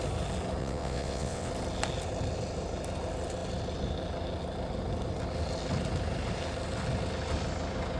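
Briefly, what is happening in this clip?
A small engine runs steadily in the background, holding an even hum.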